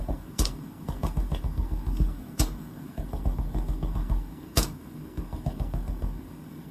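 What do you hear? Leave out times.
Small rubber stamp tapped rapidly and lightly onto paper, a quick run of soft taps.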